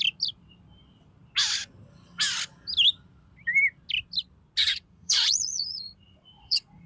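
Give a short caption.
Oriental magpie-robin (kacer) singing in the rapid, agitated 'konslet' style: quick bursts of whistled notes and trills, broken by several short harsh notes, with brief pauses between phrases.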